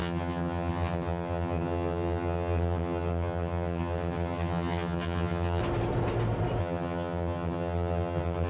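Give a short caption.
An old farm tractor being tow-started on a chain: its engine is turning over and firing as it rolls, with a steady mechanical clatter and rattling.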